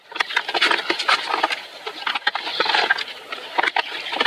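A screwdriver turning screws out of the plastic base of a Dell RT7D20 keyboard: a run of small, irregular clicks and scrapes of metal on plastic.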